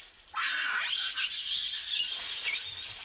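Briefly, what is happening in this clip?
Southern pig-tailed macaque screaming.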